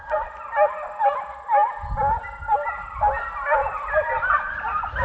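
A pack of deer hounds baying while running a deer: many short, overlapping calls that grow thicker toward the end. A low rumble joins from about one and a half seconds in.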